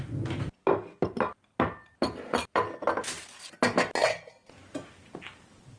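Plates, bowls, a glass and cutlery clinking and knocking on a table as a meal is set out and served: a quick run of sharp clinks, broken by abrupt dead silences, that dies away about four seconds in.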